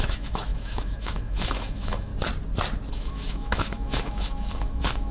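A tarot deck being shuffled by hand: an irregular run of short card-on-card slaps, several a second.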